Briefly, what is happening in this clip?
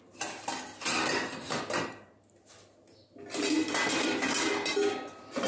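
Stainless steel pots, pans and lids clattering and clinking against each other and the dishwasher's wire racks as they are loaded in, in irregular bursts with brief pauses.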